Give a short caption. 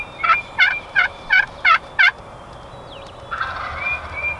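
Turkey yelping.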